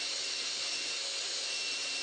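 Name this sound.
drill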